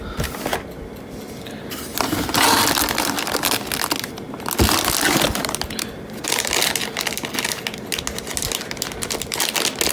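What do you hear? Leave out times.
Foil booster pack being torn open and crinkled by hand, along with a plastic-bagged miniature rustling.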